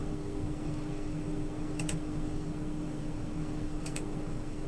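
Computer mouse clicks: two quick double clicks about two seconds apart, over a faint steady hum.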